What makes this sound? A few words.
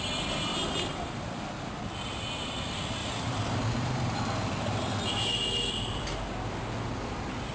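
car horn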